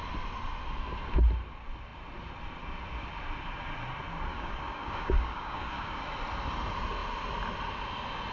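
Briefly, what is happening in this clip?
Traffic passing on a wet city street, heard from a motorcycle, with wind bumping the microphone.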